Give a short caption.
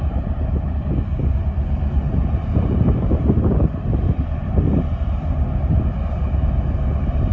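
The ferry Ulysses's engines and shipboard machinery running as the ship pulls away from its berth: a steady low drone with several steady hum tones over it. Wind gusts buffet the microphone throughout.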